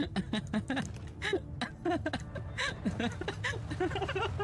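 A man laughing in a run of short, repeated bursts, with a steady low hum underneath.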